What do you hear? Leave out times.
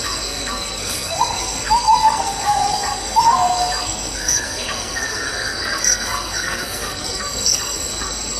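Insects making a steady high ringing.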